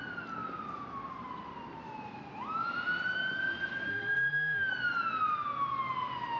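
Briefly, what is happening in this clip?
Emergency vehicle siren sounding in street traffic.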